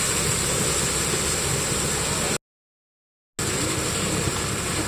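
Side-by-side utility vehicle's engine running as it fords a deep creek, with a steady rush of churning water around it. The sound drops out completely for about a second midway.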